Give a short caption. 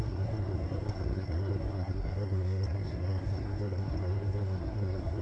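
Steady cockpit noise of a Bombardier Challenger 350 business jet on final approach: an unbroken drone of airflow and its twin turbofan engines, with a strong low hum and a thin, steady high whine over it.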